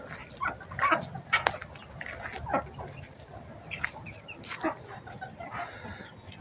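Chickens clucking faintly, a few short calls now and then.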